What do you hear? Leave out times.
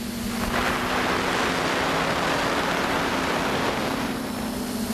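TBS Discovery quadcopter's electric motors and propellers whirring at a steady pitch in flight.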